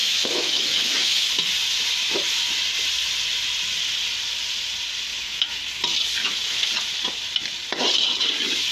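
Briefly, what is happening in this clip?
Tomato paste tipped into hot oil and browned onions in an aluminium pot.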